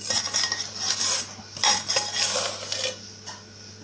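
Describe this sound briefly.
A plastic scraper scraping melted chocolate out of a metal bowl, in uneven bursts of scrapes and clinks.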